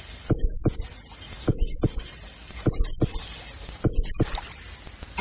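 Four pairs of sharp, heavy thumps about a second apart, each pair a fraction of a second apart, then a brief noisy burst near the end.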